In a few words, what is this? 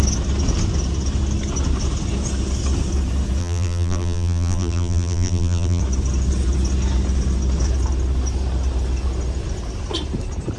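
vehicle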